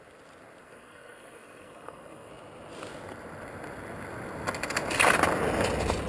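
A car driving past on a gravel road: its engine and tyre noise grow steadily as it approaches and peak as it passes close, about four and a half seconds in, with crackling from the tyres on the gravel.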